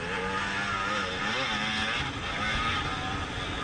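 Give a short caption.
Dirt bike engine revving on a steep hill climb.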